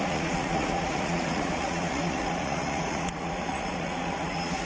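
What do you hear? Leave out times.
Homogenizer mixer running: its motor and drive give a steady hum with a few constant tones, while the frame agitator churns and swishes the liquid in the stainless steel tank.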